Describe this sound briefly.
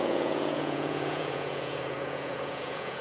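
Diesel freight locomotives running, a steady heavy engine drone.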